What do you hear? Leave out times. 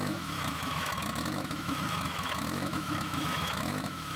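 Turbocharged Honda K-series four-cylinder engine swapped into a Toyota MR2, running on its first start-up. It runs loud and steady with small rises and falls in engine speed.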